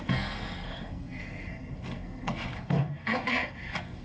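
Hands working the latch of a white hard plastic drone case that is stuck and won't open: small knocks and handling rustle, with one sharp plastic snap about three seconds in, the loudest sound.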